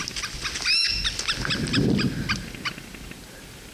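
A short, high-pitched animal call with a curving pitch about a second in, followed by a run of quick, sharp chirps.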